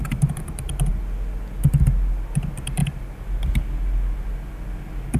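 Computer keyboard being typed on: short runs of keystrokes with pauses between them, over a low steady hum.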